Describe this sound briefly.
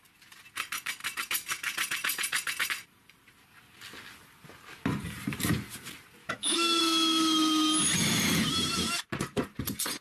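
A run of workshop sounds.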